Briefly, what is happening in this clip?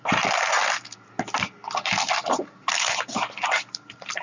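Upper Deck hockey card pack wrappers being torn open and crinkled, with cards shuffled between, in repeated bursts.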